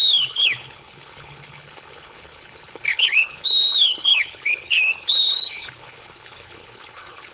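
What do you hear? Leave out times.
Oriental magpie-robin singing short, varied whistled phrases that slide up and down, in bursts with brief pauses, over a steady background of trickling water.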